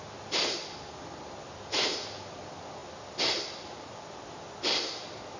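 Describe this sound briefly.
Kapalabhati breathing.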